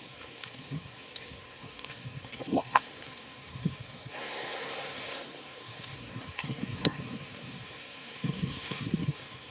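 Wooden chopsticks clinking against a stainless steel cup a few times as food is lifted from a hot pot, over a faint sizzle and crackle from the pot on a wood fire. A short hiss comes about halfway through.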